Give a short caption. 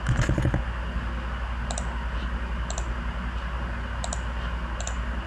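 Computer mouse clicks: scattered single clicks.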